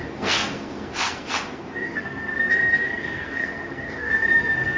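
A few swishes of a shaggy rug being lifted and laid on a tile floor, then a high, steady whistling tone that wavers slightly, starting about two seconds in.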